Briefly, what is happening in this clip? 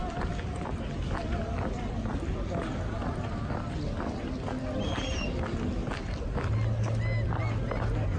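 Footsteps walking on cobblestones, with people's voices talking in the background.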